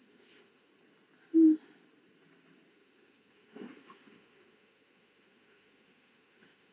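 Steady, faint high-pitched chirring of insects such as crickets in summer greenery, with one short hummed 'mm' from a woman's voice about one and a half seconds in.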